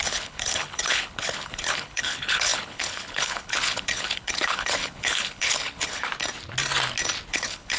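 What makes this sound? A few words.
digging tool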